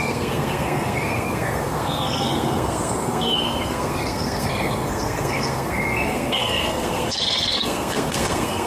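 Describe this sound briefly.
Eurasian blue tits and other small songbirds chirping over a steady hiss.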